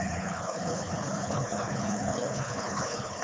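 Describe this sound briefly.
Heavy truck's diesel engine running under load as it hauls a lowboy trailer with an excavator along a dirt road, a steady drone.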